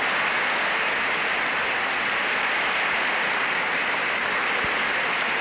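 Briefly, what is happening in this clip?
A large audience applauding in a steady, sustained round of clapping.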